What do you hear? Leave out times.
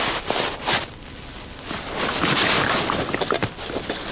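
Rustling and scuffing of a padded jacket and boots shifting on lake ice, with a few brief sharp scrapes and knocks.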